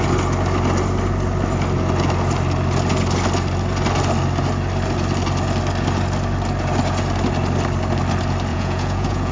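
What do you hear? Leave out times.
Sonalika DI 32 RX tractor's diesel engine running steadily under load as it drives a rear-mounted rotavator through the soil.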